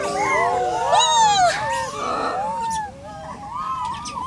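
Rhesus macaques calling: many short coos that rise and fall in pitch overlap one another, thinning briefly about two and a half seconds in.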